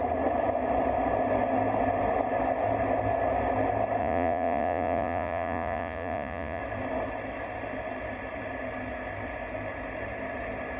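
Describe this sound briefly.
Flight-deck noise of a Dash 8-Q200 twin turboprop landing.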